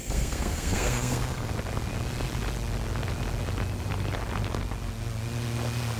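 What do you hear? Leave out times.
Multirotor drone's electric motors and propellers, with the RC helicopter's rotor, running at close range to the drone's onboard camera. A steady low hum steps in pitch a few times as the throttle changes, over rough wind buffeting on the microphone.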